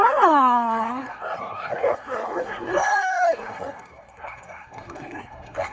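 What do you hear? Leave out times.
A pack of husky sled dogs barking, yipping and howling in excitement.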